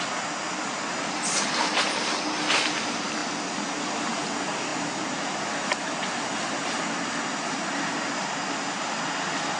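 Steady outdoor background noise with a faint low hum throughout. Brief rustling bursts come about one and a half and two and a half seconds in, and a single sharp click about five and a half seconds in.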